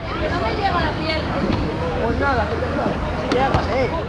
Soundscapes > Urban
071 PEDROINESBRIDGE TOURISTS WATER-PLAY 1
play, tourists, water, talking